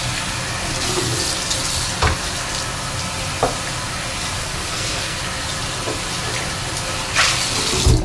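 Bathroom sink tap running, its water splashing over a clear plastic resin vat and a squeegee being rinsed under it, with a few light knocks. The tap shuts off near the end.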